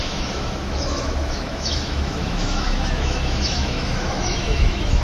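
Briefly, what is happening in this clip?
Ambient background.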